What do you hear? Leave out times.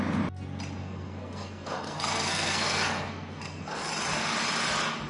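Steady rushing outdoor noise.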